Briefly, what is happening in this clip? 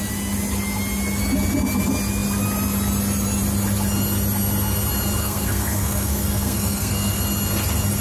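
Water running steadily from a tap into a container.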